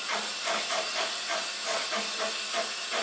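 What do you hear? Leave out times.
Narrow-gauge train rolling past close by: a loud rush of running noise with a fast clatter of wheels over the rail joints.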